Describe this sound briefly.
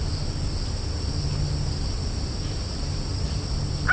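Harsh, cawing bird calls given in quick runs of many notes.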